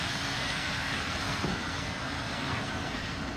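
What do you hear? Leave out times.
Heavy diesel machinery running steadily under load.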